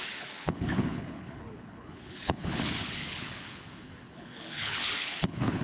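Fireworks display: three sharp bangs of aerial shells bursting, about half a second in, just before the middle and just before the end. Between them are swells of high hissing as rockets rise.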